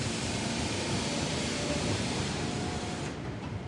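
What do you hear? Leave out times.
Melamine short-cycle laminating line running, with a steady low machine rumble.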